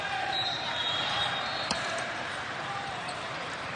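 Sports-hall din of voices, with volleyballs being hit and bouncing on the surrounding courts and one sharp hit about two seconds in. A thin high tone sounds for about a second before the hit.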